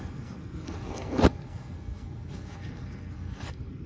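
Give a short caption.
Tarp-style chicken tractor canopy rustling and swishing as it is unrolled and handled on grass.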